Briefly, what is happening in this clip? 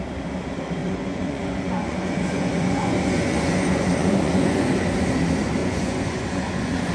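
Freight train hauled by two electric locomotives running through a station without stopping.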